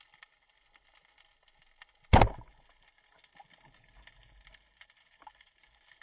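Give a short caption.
Wooden speargun fired underwater.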